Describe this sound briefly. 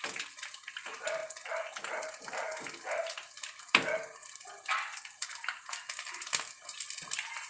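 Battered chicken pieces frying in hot oil in a pan: steady sizzling and crackling.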